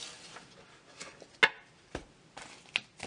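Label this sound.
booster pack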